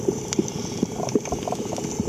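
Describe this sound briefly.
Sound heard underwater through a submerged camera: a steady muffled rush of water and bubbling, dotted with many small clicks and crackles.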